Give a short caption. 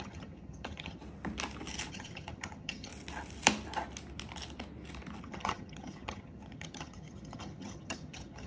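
Tape being torn, pressed and smoothed by hand around a plastic bottle's base on a plastic box lid: faint crinkling, scratching and rustling.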